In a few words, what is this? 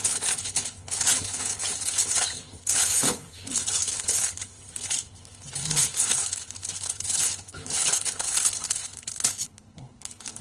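rustling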